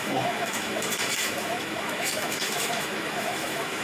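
Small objects and plastic packaging being handled by hand: a few light clicks and rustles, the sharpest click about one and a half seconds in and a few more between two and three seconds in.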